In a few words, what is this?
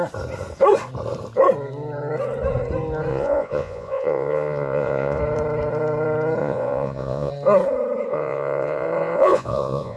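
dog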